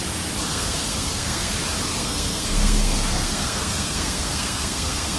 Interior Room at 41 Formby Avenue, Point Chevalier, Auckland, New Zealand - Interior Room
22 September